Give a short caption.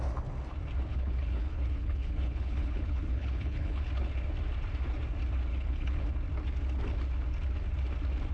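A horse pulling a wooden-wheeled wagon, its hooves clip-clopping in a steady rhythm on the asphalt street, over a low wind rumble on the microphone.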